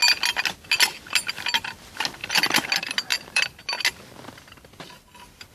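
Hand ratchet with a 72-tooth head clicking as it is worked back and forth on a tractor wheel nut, the socket clinking. The clicks come in quick irregular clusters and stop about four seconds in.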